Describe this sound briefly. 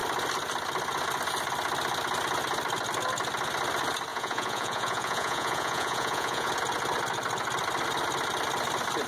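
Farm tractor engine running steadily.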